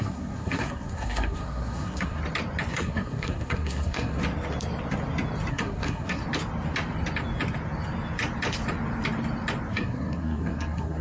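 Chickens pecking and scratching in the coop: sharp, irregular taps and clicks, a few a second, over a steady low rumble.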